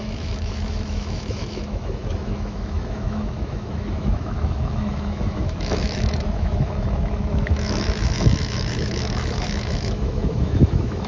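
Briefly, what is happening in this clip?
Tiara 2700 Open sport-fishing boat's engine running steadily at trolling speed, a constant low hum. Wind gusts over the microphone several times.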